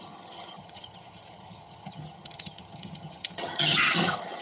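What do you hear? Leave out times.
Mostly a faint, steady background of the covered wok on its wood fire, with a few small crackles.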